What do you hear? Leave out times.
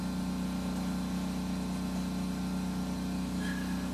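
Electric air compressor motor running with a steady, even hum.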